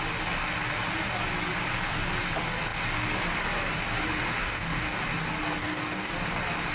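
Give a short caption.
Masala gravy with coconut milk sizzling steadily in a frying pan as it is stirred with a silicone spatula.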